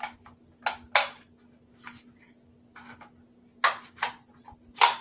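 Sharp metallic clicks and snaps of a 5.56×45 NATO cartridge being pressed into an AR-15 magazine, then the magazine being pushed into the rifle's magazine well; about ten separate clicks, the loudest about a second in and about five seconds in.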